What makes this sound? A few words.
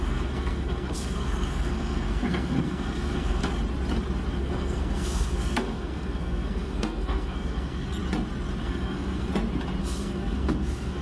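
truck engine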